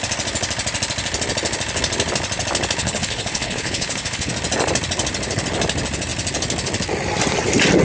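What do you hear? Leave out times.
Small engine of an irrigation water pump running steadily with a rapid, even beat.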